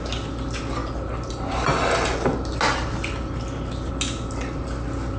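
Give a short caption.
Scattered light clinks and taps of kitchen utensils against cookware, a few separate strikes over a steady low hum.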